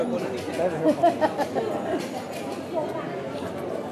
Bruxelles, Belgium - Brussels Grand Place
The Brussels Grand-Place (french) Grote Markt (dutch). It's the central place of Brussels, completely covered with cobblestones. Very beautiful gothic houses and the main town hall. During this period, very much Spanish and Chinese tourists. An old woman, beggar. Photos, discussions, wind, touristic ambiance.